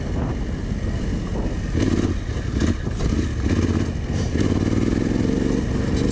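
Yamaha Ténéré 700's parallel-twin engine, fitted with an aftermarket exhaust, running as the bike rides a dirt track, the throttle opening and easing off several times. Wind buffets the camera microphone throughout, with scattered short knocks from the bike over the rough ground.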